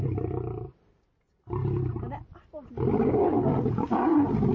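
Lions growling over a zebra kill. There is a low growl, a short pause, another growl, then from about three seconds in a louder, rougher snarling as the lions squabble at the carcass.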